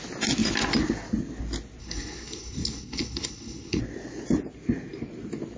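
Steel saw chain links clicking and rattling as a loose chain is worked by hand onto a chainsaw guide bar, in irregular short clicks.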